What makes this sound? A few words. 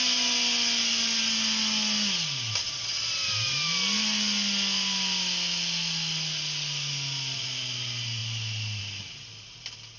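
motorcycle engine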